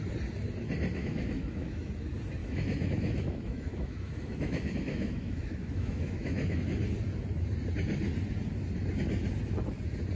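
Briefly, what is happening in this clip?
Double-stack intermodal container well cars rolling past on the rails.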